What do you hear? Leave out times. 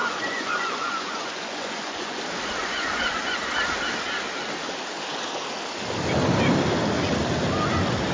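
Shallow stream running over rocks.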